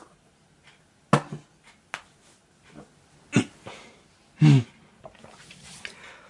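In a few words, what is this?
man's voice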